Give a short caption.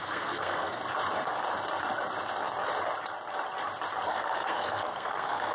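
Water leaking through a sagging, water-damaged plaster ceiling and falling in thin streams, splattering onto the floor below in a steady dense patter. The residents take it for water from the upstairs neighbours' shower.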